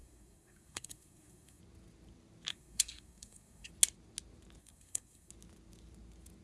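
Small plastic avocado-shaped makeup cases being handled and twisted open: a scatter of sharp plastic clicks and taps, loudest around the middle.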